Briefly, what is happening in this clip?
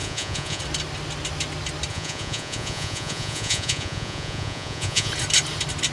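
Steady low hum of a Boeing 737 flight deck in flight.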